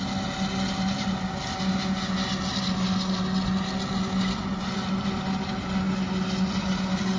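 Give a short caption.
Forage harvester and tractor running together at work: a steady mechanical drone with a constant low hum, growing gradually louder as the machines come closer.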